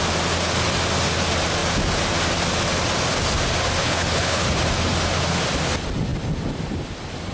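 Wind buffeting the microphone and water rushing past the hull of a moving cruise boat, over a steady low engine hum. About five and a half seconds in, the sound cuts abruptly to quieter wind and water without the hum.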